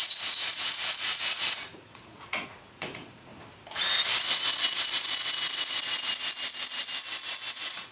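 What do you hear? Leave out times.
Cordless drill driving hardware into a glued-up wooden frame, in two runs.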